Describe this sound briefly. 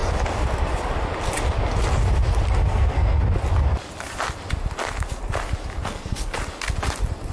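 Footsteps crunching on dry grass and twigs along a trail, with wind buffeting the microphone in gusts.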